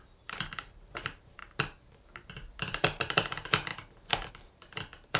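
Screwdriver turning the last screw into the casing of a Kranzle M2000 pressure washer trigger gun: a run of irregular small clicks and ticks, thickest about two and a half to three and a half seconds in.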